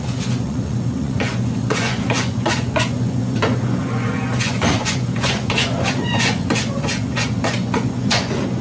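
Dishes clinking and knocking on a kitchen counter as they are handled, a couple of dozen short sharp clinks scattered irregularly, over a steady low hum.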